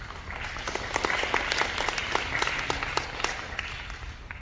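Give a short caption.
Audience applauding.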